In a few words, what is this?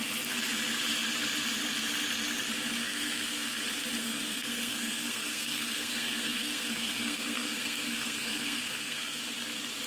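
frying food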